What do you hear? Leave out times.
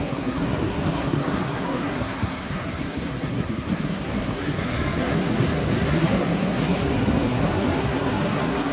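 Ocean surf breaking on a sandy beach, a steady wash of waves, with wind buffeting the microphone.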